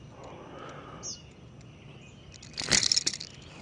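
A burst of crackling, rattling clicks about three seconds in, as the bass hooked on the buzzbait is shaken and grabbed by hand. A bird gives one short chirp about a second in.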